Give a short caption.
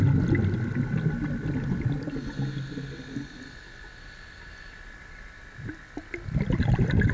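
Underwater recording.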